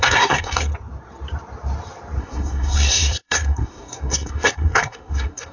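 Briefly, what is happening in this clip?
Food being packed into a stainless steel compartment lunch tray: irregular clicks and taps of chopsticks and food against the metal, with rubbing and scraping sounds between them.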